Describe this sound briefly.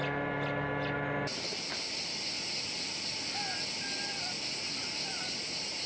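A steady hum made of a stack of even tones.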